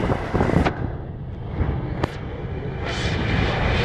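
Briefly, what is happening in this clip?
Hino AK diesel bus on the move, heard from inside the passenger cabin: a steady engine drone with body rattles and road and wind noise.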